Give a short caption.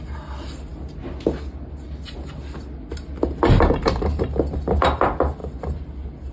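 A frying pan knocking and clattering against a countertop while a filled dough round is laid into it and its edges pressed down.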